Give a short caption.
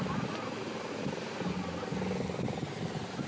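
Outdoor beach ambience: wind rumbling and buffeting on the microphone.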